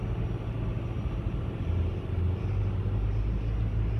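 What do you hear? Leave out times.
2012 JCB 535-125 telehandler's diesel engine running steadily under hydraulic load, with a high whine from the hydraulics as the telescopic boom is raised and extended.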